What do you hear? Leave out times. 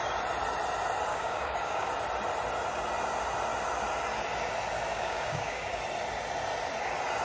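Handheld hair dryer blowing steadily close to the microphone.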